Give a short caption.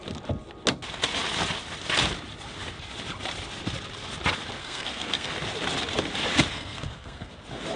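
Rustling and crinkling of gear being handled.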